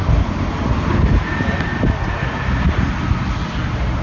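Wind buffeting the microphone in irregular gusts over a low outdoor rumble.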